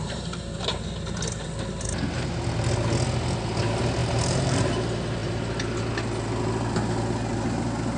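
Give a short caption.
Diesel engines of a JCB 3DX backhoe loader and a Mahindra Yuvo 575 DI tractor running steadily as the backhoe digs and loads soil, with occasional sharp knocks.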